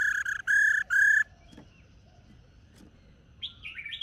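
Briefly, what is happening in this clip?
White-cheeked laughingthrush calling.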